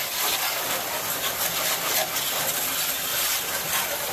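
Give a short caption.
Water spray hissing steadily as it hits the underside of a pickup's hood and the engine bay.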